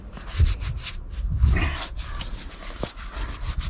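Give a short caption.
Hands scooping and rubbing snow together, a rough, crackly rubbing made of many small strokes.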